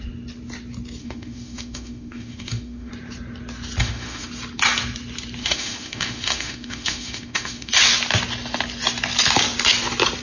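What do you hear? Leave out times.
A Pokémon card blister pack being torn open by hand: its cardboard and plastic packaging tear and crinkle in irregular bursts.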